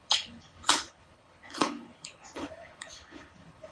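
Mouth sounds of someone chewing a mouthful of food: three sharp wet clicks in the first two seconds, then softer, quicker ones.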